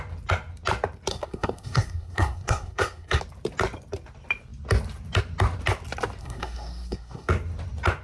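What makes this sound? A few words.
knife chopping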